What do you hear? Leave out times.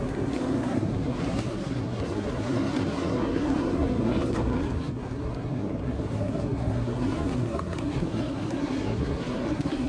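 Tour boat under way.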